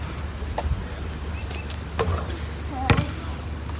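A basketball bouncing on an asphalt driveway: one sharp smack right at the start and another about three seconds in, with a few faint taps between.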